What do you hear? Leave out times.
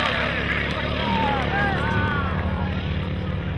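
Engines of off-road race vehicles running hard, their pitch rising and falling as they rev, with people's voices over them.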